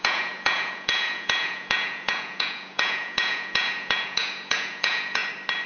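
Blacksmith's hand hammer striking a red-hot steel nail rod on an anvil in a steady rhythm, about two and a half blows a second, each blow ringing out and fading: drawing out the taper that makes the nail's point.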